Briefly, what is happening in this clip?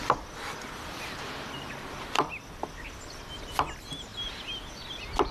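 Water splashing and dripping as button mushrooms are rinsed by hand over a metal colander.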